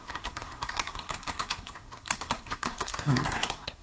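Computer keyboard typing: fast, irregular keystroke clicks close to the microphone, with a short lull about two seconds in. About three seconds in there is a brief low vocal hum that falls in pitch.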